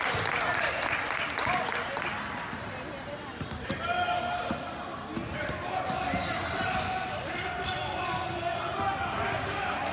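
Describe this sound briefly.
Youth basketball game in a gym: a ball bouncing on the court and players moving, with spectators' voices.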